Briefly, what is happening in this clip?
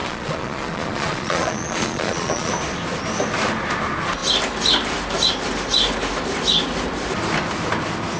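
Stiff paper and card rustling, creaking and tapping as a paper model wheel is handled and pressed into a paper wheel arch, in irregular small clicks.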